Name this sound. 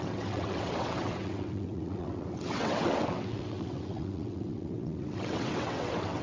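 ocean waves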